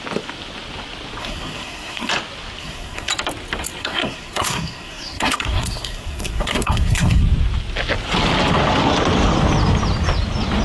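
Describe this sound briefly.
A series of sharp clicks and knocks as a padlock is worked.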